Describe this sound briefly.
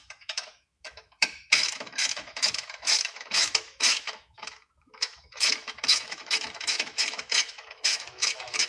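Socket ratchet clicking in quick runs as it backs out the bolts holding the recoil starter cover on a small gasoline engine. A few single clicks come first.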